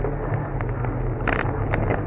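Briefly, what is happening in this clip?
Bicycle ridden along an asphalt street: tyre and road rumble with wind on the microphone, broken by many quick rattling clicks from the bike and its camera mount. It grows steadily louder as the ride goes on.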